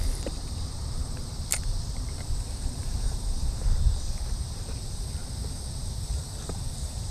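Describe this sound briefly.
Outdoor ambience: a low wind rumble on the microphone under a steady, high-pitched insect buzz, with a few sharp clicks.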